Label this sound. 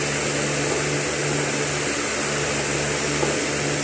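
radio static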